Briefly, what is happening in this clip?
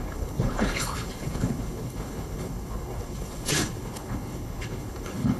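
Kitchen clatter of dishes and utensils being handled at a sink: a few scattered knocks.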